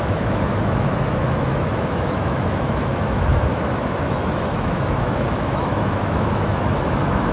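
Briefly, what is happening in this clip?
Swollen floodwater rushing past in a steady roar.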